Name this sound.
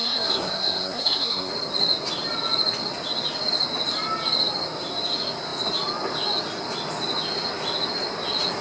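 cricket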